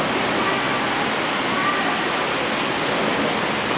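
Steady rushing hiss with faint, indistinct voices beneath it.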